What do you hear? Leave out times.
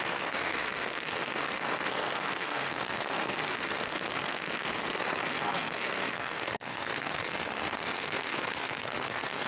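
Steady monsoon rain pouring down on fields, a muddy lane and a pond, an even hiss of countless drops.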